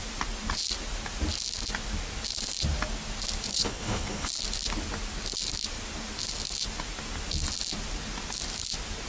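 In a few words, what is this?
soil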